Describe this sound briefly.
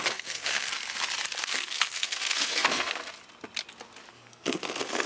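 Packed freezer frost and ice being dug out and broken by hand, crunching and crackling as chunks come loose, in several long bouts with short pauses between them.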